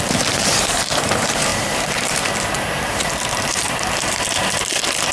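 Clear plastic bag crinkling and rustling in the hands as a camera lens is unwrapped, with irregular crackles that get busier and louder in the second half.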